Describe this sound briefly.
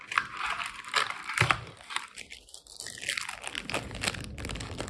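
Product packaging being handled and opened: a few light taps and clicks.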